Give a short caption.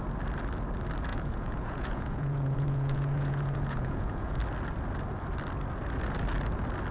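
Loud wind rushing over a microphone on the bonnet of a moving car.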